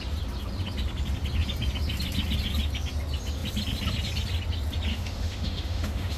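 Many caged birds chirping and calling at once, a busy stream of short high chirps over a steady low rumble.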